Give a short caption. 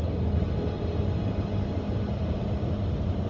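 Steady road and engine noise of a car driving at highway speed, heard from inside the moving car: a low, even hum.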